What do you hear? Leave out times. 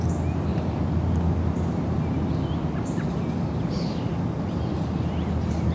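Outdoor ambience.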